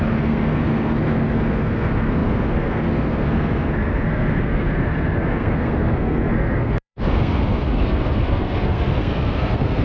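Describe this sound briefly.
Motorboat engine running under way, with wind buffeting the microphone.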